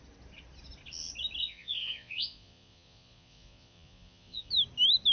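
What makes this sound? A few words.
seed finch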